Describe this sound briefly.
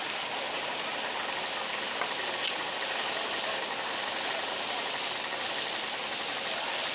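Steady hiss of a high-pressure fire hose stream jetting from the nozzle, with a small portable fire pump engine running under load.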